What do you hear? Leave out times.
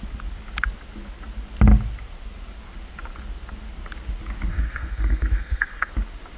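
Live crawfish clicking and scraping against the sides of a plastic bucket: scattered small clicks over a low rumble.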